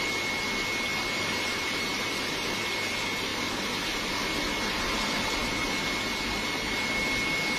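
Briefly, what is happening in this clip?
Steady hum and hiss of aquarium equipment, air pump and filter running with bubbling aeration.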